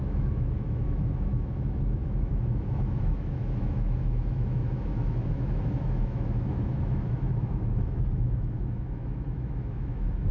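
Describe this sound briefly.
A car driving, its engine and tyres making a steady low rumble as picked up by a dashcam inside the cabin.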